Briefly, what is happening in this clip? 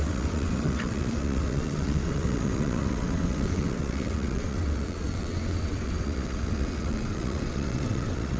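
An airport apron bus drives across the tarmac, heard from inside the cabin at the front: a steady low rumble of engine and tyres, with thin high whines that slowly rise and fall.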